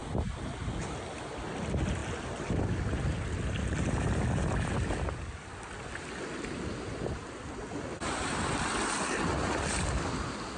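Small waves washing over the shallows at the water's edge, with wind buffeting the microphone. A louder splashing rush of water comes about seven and a half seconds in and lasts about two seconds.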